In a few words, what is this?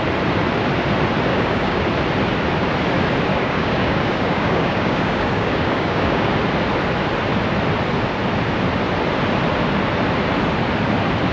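waterfall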